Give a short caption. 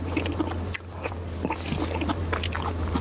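Close-miked chewing and mouth sounds of someone eating soft whipped-cream cake: a dense, irregular stream of small clicks.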